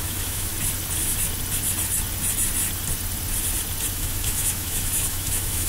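Whiteboard marker squeaking and scratching across the board in many short, quick strokes as letters are written, over a steady low hum.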